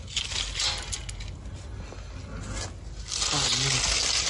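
Crackling and rustling: a few sharp crackles in the first second, then a louder, steady rustle from a little past three seconds.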